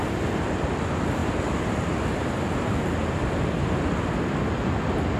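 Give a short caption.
Ocean surf breaking on a sandy beach, a steady rushing noise with no separate events, mixed with wind on the microphone.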